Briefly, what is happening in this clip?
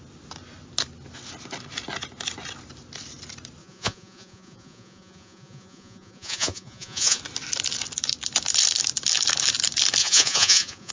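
A 1994 Fleer Ultra football card pack's foil wrapper being torn open and crinkled by hand.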